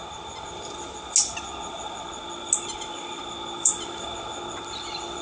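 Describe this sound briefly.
Black-tufted marmoset calling.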